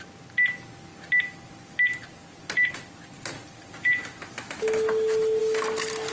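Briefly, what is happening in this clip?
Telephone sounds: five short high beeps.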